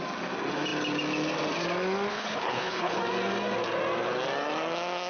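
Several Red Bull Global Rallycross supercars' turbocharged four-cylinder engines revving through a corner, their pitch climbing and falling as the drivers accelerate and lift, more than one car heard at once.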